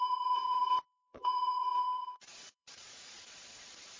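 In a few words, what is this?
test tone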